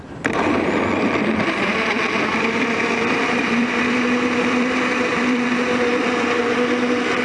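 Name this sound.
blender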